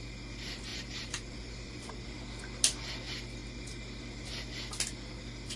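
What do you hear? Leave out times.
Dwarf caiman's jaws crunching on a fish, a handful of sharp clicks spread out.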